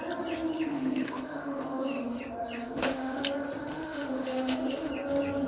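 Small birds chirping, quick short downward chirps repeating several times a second. One sharp click comes about three seconds in.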